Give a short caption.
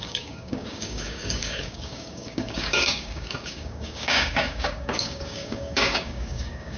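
Fingers scraping and gathering rice on a metal plate, with several sharp metallic clinks against the plate.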